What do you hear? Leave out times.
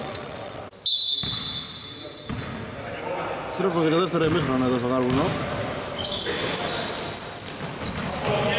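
A basketball bouncing on a hardwood gym floor, repeated bounces ringing in a large hall, with voices on and off.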